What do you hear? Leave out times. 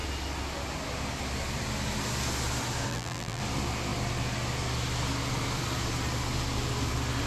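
Steady background hum and hiss in a claw-machine arcade: a low electrical or fan drone with a rush of street traffic coming through the open front.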